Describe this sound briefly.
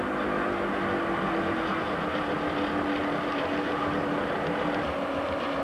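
Single-cylinder steam engine of a small steam launch running steadily, with a steady hum.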